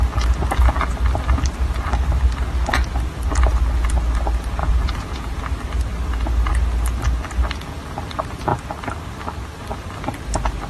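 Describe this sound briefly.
Whole ume plums simmering in a pot of foaming liquid for plum jam.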